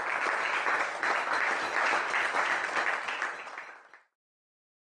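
Audience applauding, fading away and cutting off to silence about three and a half seconds in.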